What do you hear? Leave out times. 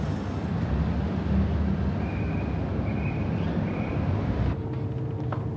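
Low steady rumble of a car ferry's machinery on the fore deck by the mooring winch.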